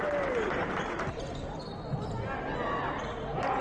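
Basketball game sound in a sports hall: a ball bouncing on the court with scattered knocks and players' voices. The sound drops sharply a little over a second in and comes back up suddenly near the end.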